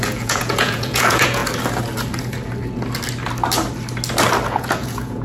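Toy packaging and small plastic doll accessories being handled: irregular crinkles, clicks and taps, over a steady low hum.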